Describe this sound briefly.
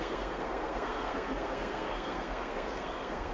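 Steady rushing of river water over stones, with a few faint bird calls.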